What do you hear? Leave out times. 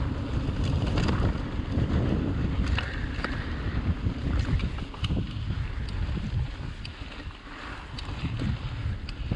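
Mountain bike rolling fast over a dirt trail, with wind buffeting the microphone.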